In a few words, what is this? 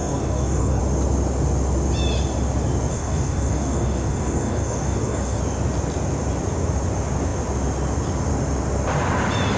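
insects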